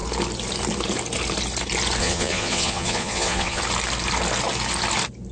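Dongchimi brine poured from a pot into a plastic container over whole salted radishes, a faint steady splashing pour that stops abruptly about five seconds in.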